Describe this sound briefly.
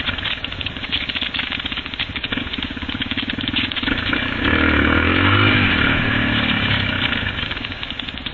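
Yamaha XT350's single-cylinder four-stroke engine running while the bike is ridden.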